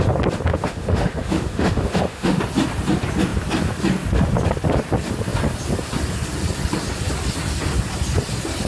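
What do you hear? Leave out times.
Steam locomotive hauling a train, heard from the carriage just behind its tender: a steady run of exhaust beats.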